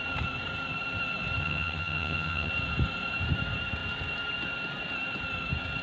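Wind buffeting the microphone: a low, uneven rumble. A steady high-pitched whine sits under it.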